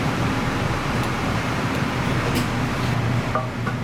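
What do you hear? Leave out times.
Steady hum and hiss of running machinery, with a few faint light clicks scattered through it.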